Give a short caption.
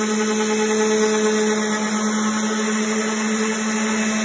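Random orbital sander starting up.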